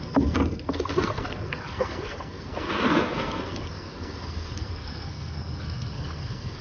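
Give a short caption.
Handling noises in a kayak.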